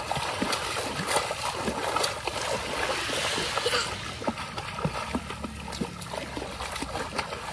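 Water splashing and trickling continuously, with many small irregular spatters and no steady rhythm.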